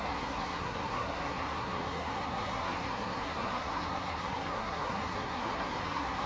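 Inland motor tanker passing close by, its engine a steady low rumble under the rush of its bow wave.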